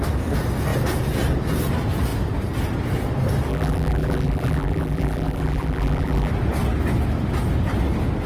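Freight train boxcars and hopper cars rolling past, a steady low rumble of steel wheels on the rails with irregular clicks and clacks from the wheels.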